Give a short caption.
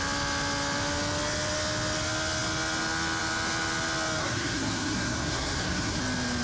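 Motorcycle engine on a race track, heard onboard over a steady rush of wind.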